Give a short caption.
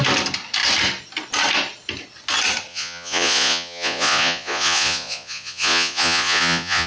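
Hands operating a Sony TC-WR545 cassette deck.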